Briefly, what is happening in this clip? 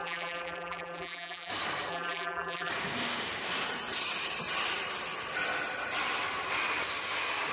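Automatic measuring-cup filling and foil cup-sealing machine running.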